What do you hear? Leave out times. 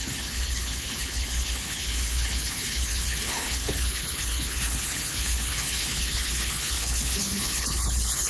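Battery-powered Thomas & Friends toy engines running along plastic track: a steady, hissy whirr from their small motors and gears.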